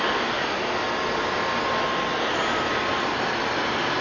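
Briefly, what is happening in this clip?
LL-302 robot vacuum cleaner running: a steady whirring noise from its suction motor and brushes, at an even level throughout.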